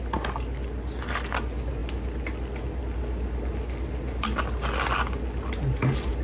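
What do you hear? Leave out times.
An egg frying and sizzling in a pan.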